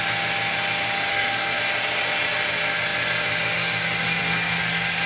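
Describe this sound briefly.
Handheld water-fed electric stone polisher running steadily, its round pad pressed against and worked over a vertical stone wall: an even motor whine over the rush of the pad on the stone.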